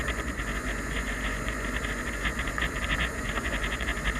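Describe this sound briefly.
Steady road and engine noise of a car driving, heard from inside the cabin through a dashcam microphone.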